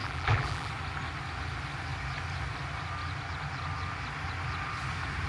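Heavy diesel machinery, a Shantui DH17C2 crawler bulldozer with a dump truck behind it, running with a steady low rumble while pushing mud. One sharp knock stands out a little under half a second in.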